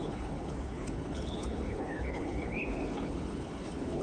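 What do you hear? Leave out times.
Songbirds chirping and singing.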